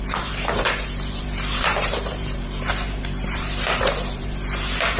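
Pages of a comic magazine being turned and handled: about five short paper rustles and flicks over a low steady hum.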